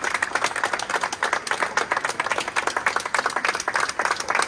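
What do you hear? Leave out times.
A small group of people applauding, with steady, dense hand clapping.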